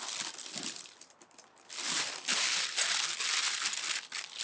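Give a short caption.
Plastic packaging crinkling and rustling as it is pulled off and handled while a new circular saw is unpacked from its cardboard box. Long runs of crinkling in the first two-thirds give way to shorter rustles and clicks.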